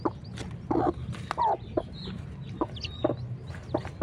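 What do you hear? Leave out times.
Chickens: a hen clucking in short, repeated calls.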